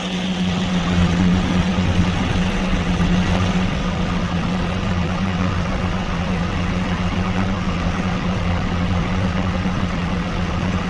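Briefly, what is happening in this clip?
Heavy truck engine running steadily at a constant speed, with a strong low hum.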